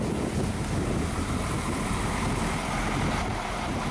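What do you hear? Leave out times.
Alstom Coradia LINT 41 diesel railcar passing close by and moving away: a steady low diesel drone with rail and rolling noise.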